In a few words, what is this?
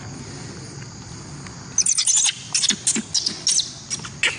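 forest ambience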